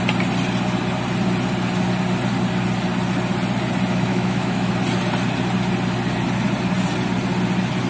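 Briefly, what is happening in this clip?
Steady low hum of a running motor over an even background hiss, with a couple of faint clicks.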